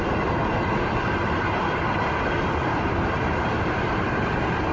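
Diesel-hauled passenger train running past on the tracks, a steady rail rumble blended with the road and wind noise of a car driving alongside it.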